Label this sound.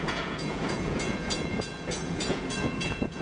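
steam whistle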